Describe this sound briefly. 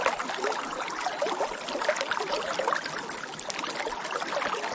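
A river's moving water, babbling steadily with many small splashes and trickles.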